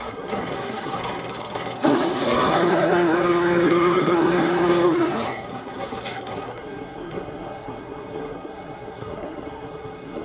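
Milling machine cutting the top off a broken stainless steel bolt stub, with a steady running noise throughout. From about one and a half seconds in until about five seconds in, the cut gets much louder, with a pitched ringing whine as the cutter bites into the steel, then drops back.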